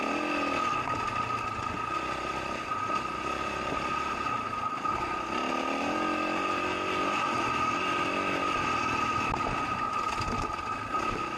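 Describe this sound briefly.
Dirt bike engine running under way on a rough trail, its note rising and falling with the throttle, with scattered sharp knocks.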